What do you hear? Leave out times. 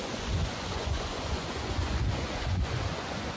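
Small rock waterfall splashing into a swimming pool, a steady even rush of falling water.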